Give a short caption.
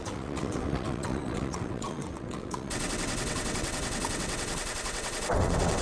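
Sound-design effects: scattered clicks over a swelling noise.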